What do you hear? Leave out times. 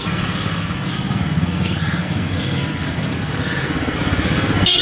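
Outdoor background noise with a low hum and birds chirping in short falling calls.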